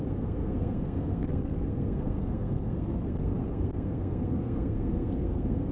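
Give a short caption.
Airliner's jet engines at takeoff thrust, heard from inside the passenger cabin: a loud, steady, deep rumble through the takeoff roll and liftoff.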